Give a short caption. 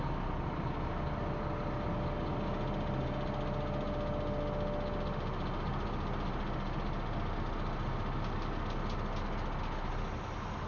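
The diesel engine of a 2008 International 7600 dump truck running steadily.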